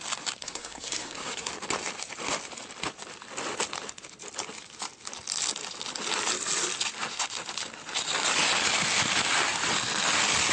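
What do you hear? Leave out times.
Tissue paper wrapping and crinkle-cut paper shred rustling and crinkling as a wrapped item is handled in a cardboard box and unwrapped.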